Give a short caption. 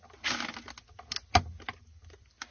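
Socket ratchet clicking as it turns the valve stems on a geothermal loop flow center: single ticks.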